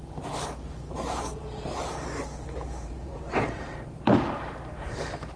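Hand brush sweeping over a carpet floor mat in faint, even swishes a little more than one a second, working a peroxide finisher into the pile. About four seconds in comes a single sharp click, the loudest sound.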